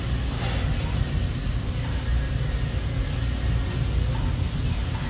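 Steady loud rushing noise with a deep rumble underneath, unchanging throughout, typical of the background of a working fabrication shop.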